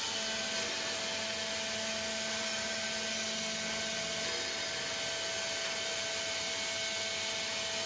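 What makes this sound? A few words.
hydraulic baler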